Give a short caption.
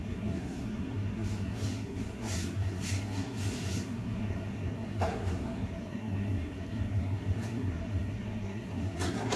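Aluminium pot lid handled at a gas stove: scattered light clinks and knocks.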